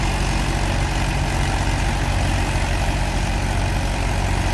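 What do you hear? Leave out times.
Mahindra 475 DI tractor's diesel engine running steadily at low revs, with no revving.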